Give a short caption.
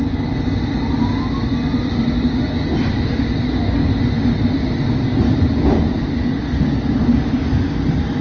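London Underground S Stock train running in the station.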